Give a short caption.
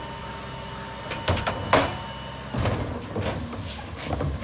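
Rear-loader garbage truck at work: its engine runs steadily under repeated loud bangs and clatter as plastic garbage carts are tipped and knocked against the rear hopper.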